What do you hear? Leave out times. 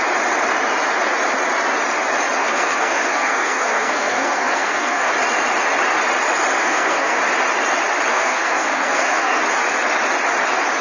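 Steady rain falling, an even, unbroken hiss with a strong high-pitched layer on top.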